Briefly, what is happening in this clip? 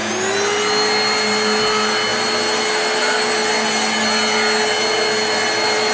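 Black+Decker Powerseries+ 16V MAX cordless stick vacuum running over carpet.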